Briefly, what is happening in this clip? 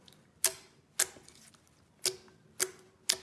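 Sticky slime being stretched.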